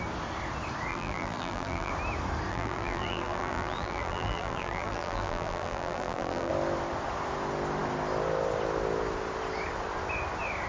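Wind rumbling on the microphone, with small birds giving short high chirps through the first half and again near the end. About halfway through, a distant engine hum swells and fades over a few seconds.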